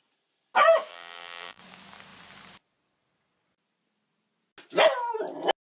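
Beagle barking: a short, loud bark about half a second in, then a longer bark near the end that cuts off suddenly.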